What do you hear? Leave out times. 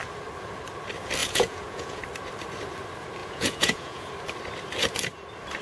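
Mora Companion fixed-blade knife shaving curls off a stick of bone-dry wood: a series of short, sharp scraping strokes, several coming in quick pairs.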